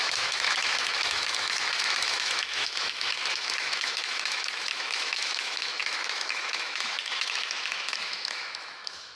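Audience applauding, dying away and stopping about nine seconds in.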